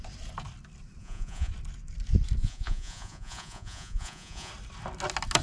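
Fillet knife slicing and scraping along a striped bass fillet on a plastic fillet table, in short scrapes and ticks over a low rumble, with a dull low thump about two and a half seconds in.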